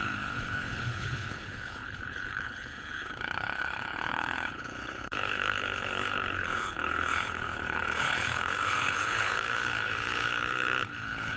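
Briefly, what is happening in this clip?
Off-road racing motorcycles racing, their engines revving up and dropping back again and again as riders work the throttle and shift gears.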